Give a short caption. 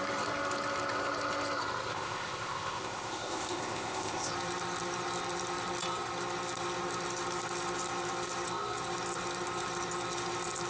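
Vertical milling machine spindle running with a twist drill cutting through a steel flat bar.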